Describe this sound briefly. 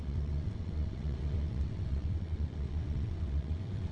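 Embraer 190 airliner's twin GE CF34 turbofan engines at takeoff power heard inside the cabin over the wing, a loud steady rumble through the takeoff roll.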